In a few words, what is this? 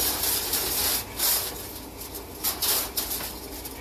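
metal clatter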